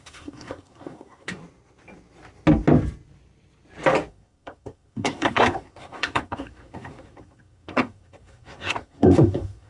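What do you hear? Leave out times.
A handheld electric planer, motor switched off, being handled and set onto a wooden jointer table: irregular knocks, clunks and scraping of its plastic body and base against wood.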